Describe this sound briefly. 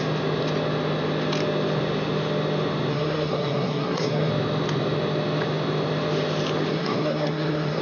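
Industrial sewing machine's motor humming steadily.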